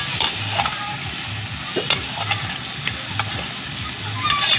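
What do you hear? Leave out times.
Metal spatula stirring and scraping a sticky grated-coconut and sugar mixture in an iron kadhai, with the syrup sizzling as it cooks down.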